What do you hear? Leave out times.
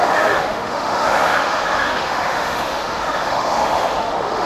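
SNCF BB 26000 electric locomotive hauling an intermodal freight train of container and tank-container wagons past at speed.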